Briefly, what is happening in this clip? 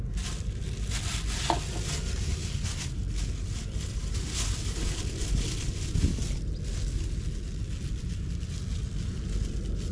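Wind rumbling on the microphone, with a plastic bag crinkling and rustling as it is handled.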